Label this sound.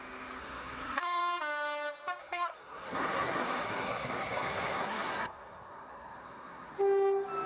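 train horn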